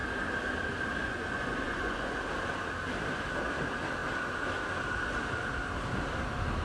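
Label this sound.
subway train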